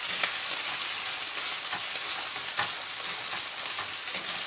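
Minced beef and onions with pepper and tomato paste sizzling in oil in a frying pan over high heat, stirred with a wooden spoon, which scrapes faintly against the pan a few times.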